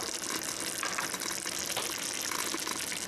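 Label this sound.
simmering stew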